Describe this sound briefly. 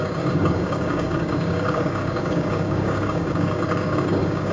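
Hoover W3590 single-tub washing machine running its wash: the electric motor hums steadily while the side-wall pulsator churns the sudsy whites in the tub.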